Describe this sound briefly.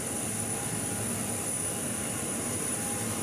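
Aircraft auxiliary power unit running on the ramp.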